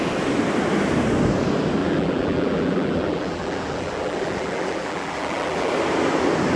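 Gulf surf breaking and washing up the sand, with wind buffeting the microphone; the wash eases a little a little past midway and builds again near the end.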